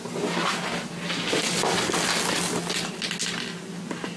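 Cardboard shoebox being handled: scattered scuffs, ticks and faint crinkling, with one sharp tap just under two seconds in and a quick run of ticks a little past three seconds.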